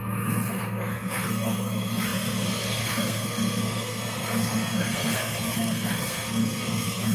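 Nissan SR20 twin-cam 16-valve inline-four running steadily at idle on a test stand, with a steady hiss over the engine's even low note.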